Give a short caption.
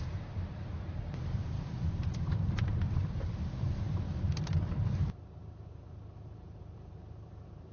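Car driving, heard from inside the cabin: a steady low rumble of road and engine noise with scattered light ticks.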